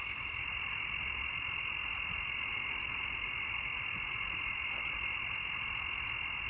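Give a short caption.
Steady, high-pitched chorus of night insects trilling without a break.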